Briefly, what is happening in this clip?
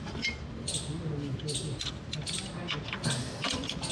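Scattered metallic clicks and clinks of a steel drum brake shoe and its parking-brake lever being handled as the handbrake cable end is hooked onto the lever, with a few sharper clicks.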